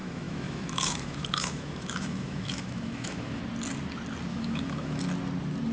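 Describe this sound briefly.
Crunchy bites and chewing of a crisp-fried cibay, a spring-roll wrapper filled with chewy tapioca dough.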